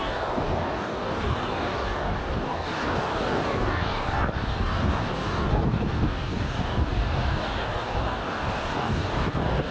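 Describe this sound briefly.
Small waves washing and breaking on a sandy beach, with wind buffeting the microphone as a steady rumble, and scattered voices of beachgoers.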